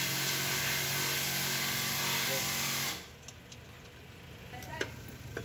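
A loud steady hiss with a low hum beneath it cuts off suddenly about three seconds in, leaving a few faint clicks and taps.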